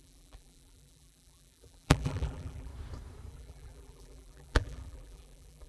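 Two booms from Japanese aerial firework shells, about two and a half seconds apart, each a sharp bang followed by a rumbling echo; the first is the louder.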